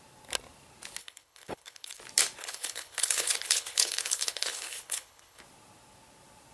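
Crinkling of a clear plastic zip-top bag of chenille being handled: a single crackle about half a second in, then a dense run of crackling that stops about five and a half seconds in.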